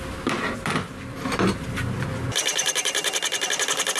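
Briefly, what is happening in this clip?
Belt grinder grinding the bevel on a brass hammer head: a steady, high hiss of abrasive on brass with a fast, fine ticking, in passes broken by short pauses. Before that, a few clicks and scrapes of a steel caliper marking the brass.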